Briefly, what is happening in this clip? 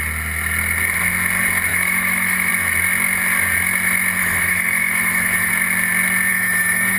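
SYM Quadlander 300 ATV's single-cylinder four-stroke engine running under way on a gravel track.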